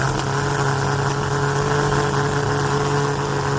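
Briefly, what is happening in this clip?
A race car engine starts up abruptly and runs, its pitch creeping upward in a few steps over most of half a minute.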